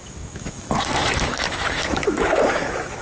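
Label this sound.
fish splashing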